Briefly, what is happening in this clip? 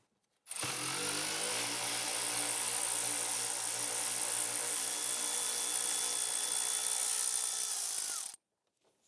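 Cordless power tool spinning a 10 mm socket on an extension to back off the shifter's rear mounting nuts. It makes three runs.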